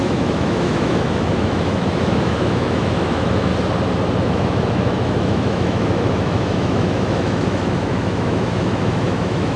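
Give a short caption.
A Red Funnel high-speed catamaran passing close by: a steady rush of water and wind with a low engine drone underneath, growing gradually louder.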